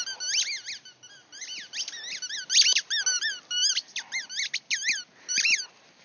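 Sled dog puppies squeaking in play: quick runs of short, high-pitched squeaks, several at a time, with brief pauses between the runs.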